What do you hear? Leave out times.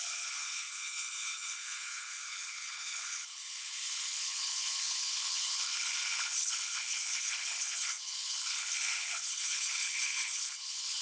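Bauer angle grinder running with its disc against the steel of a car's radiator support, grinding off the tack welds: a loud, harsh high-pitched grinding whose pitch wavers as the disc bites.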